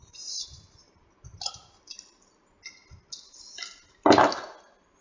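Wet chewing and lip-smacking of people eating roast pork, in short scattered bursts, with one louder short noise a little over four seconds in.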